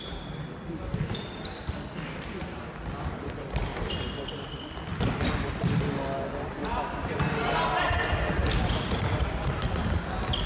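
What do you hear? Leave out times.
Futsal being played in a sports hall.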